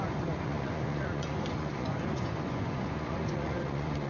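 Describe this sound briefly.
A school bus fully engulfed in fire, burning with a steady roar and scattered sharp pops and crackles. Underneath runs a constant low engine hum, as from a vehicle idling nearby.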